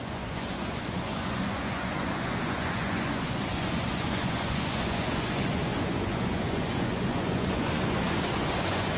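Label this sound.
rushing water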